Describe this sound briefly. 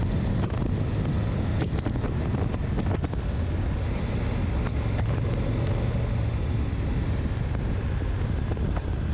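Motorcycle engine running on the move, with wind rushing across the handlebar-mounted camera's microphone.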